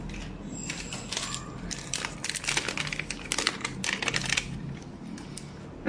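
Plastic packet crinkling in the hand as powdered milk is shaken out of it into a pot: a run of faint, irregular crackles, with one more near the end.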